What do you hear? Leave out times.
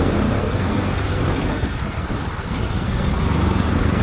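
Bajaj Pulsar NS200's single-cylinder engine running as the motorcycle is ridden along the road, mixed with wind and road noise.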